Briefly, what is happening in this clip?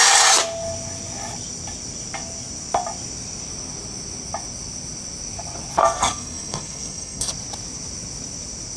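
Cordless drill, powered by a homemade 24-volt battery pack, runs briefly and stops. A long lull follows with insects chirping steadily and a few handling clicks.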